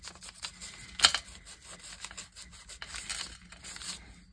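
A sheet of tea-dyed photocopy paper being creased, folded and rubbed flat by hand, a run of short rustles and crinkles with one sharp crackle about a second in.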